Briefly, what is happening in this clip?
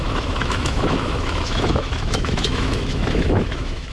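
Downhill mountain bike descending a dirt trail: tyres rolling over dirt and the bike rattling and knocking over bumps, with constant wind rush on the camera's microphone.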